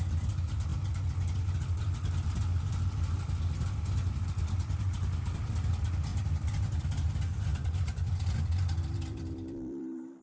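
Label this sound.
car engine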